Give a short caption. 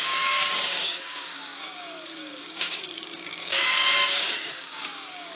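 Wood being worked by hand in repeated back-and-forth strokes, like sawing, broken by a few sharp knocks.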